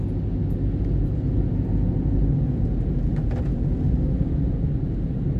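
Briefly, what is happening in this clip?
Inside a car on a wet road: steady engine and tyre rumble that grows louder as the car pulls away and gathers speed.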